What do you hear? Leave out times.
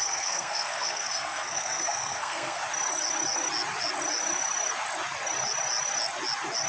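An insect, cricket-like, calling over and over in a high thin pitch. Long even notes alternate with quick runs of short chirps, over a steady hiss.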